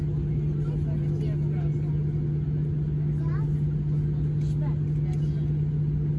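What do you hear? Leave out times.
Airliner cabin noise during taxi: a steady low hum of the engines and cabin air.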